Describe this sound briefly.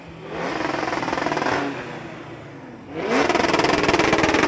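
Performance car engines revving hard, their pitch rising and falling over and over, with tires squealing and hissing through burnouts and drifts.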